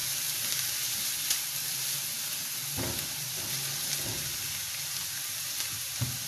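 Chopped onion and garlic sizzling in oil in a nonstick frying pan and being stirred with a silicone spatula, with a couple of soft knocks. The onion is being lightly sautéed, not browned.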